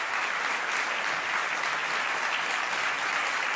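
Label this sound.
audience applause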